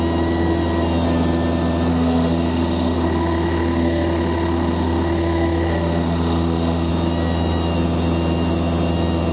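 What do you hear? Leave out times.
Cessna 172 Skyhawk's piston engine and propeller droning steadily in flight, heard inside the cabin. The pitch and level hold even throughout.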